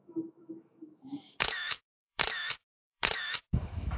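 Camera shutter clicking three times, evenly spaced a little under a second apart, each click the same, then a sudden rush of noise near the end.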